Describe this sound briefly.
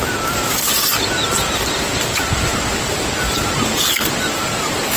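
Crunching bites and close chewing of a raw pear.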